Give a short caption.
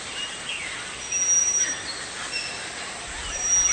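Songbirds singing.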